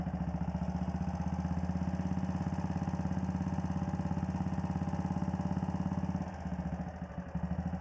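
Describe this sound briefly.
1939 Red Panther Model 40's single-cylinder engine running, heard close up from the handlebars as the bike moves off and rides along, its note dipping briefly a few times.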